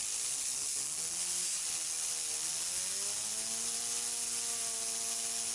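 Loud, steady hiss of compressed air from an air-compressor blow gun driving a fidget spinner. Through the hiss the spinner's whirring hum, which he likens to a motorcycle, rises in pitch from about half a second in as it spins up, then holds steady.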